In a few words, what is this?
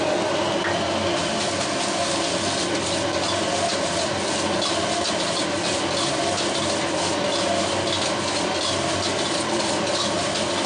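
wok frying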